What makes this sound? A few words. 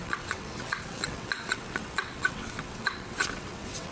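clutch basket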